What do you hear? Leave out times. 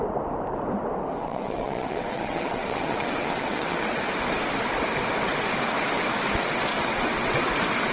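Shallow river rushing steadily over rocks and riffles.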